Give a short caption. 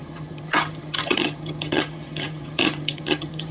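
A person chewing a bite of peschanka edible clay close to the microphone.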